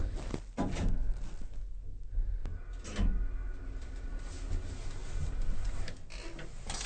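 Lift doors, an outer door and an inner door, being opened and closed at the ground floor: a few clunks and rattles, the loudest near the end, over a steady low rumble.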